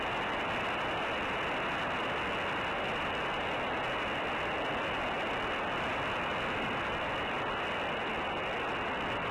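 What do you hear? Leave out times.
Steady, loud engine and rushing-air noise of a Senior Telemaster radio-control model airplane in flight, picked up close by a camera mounted on the plane.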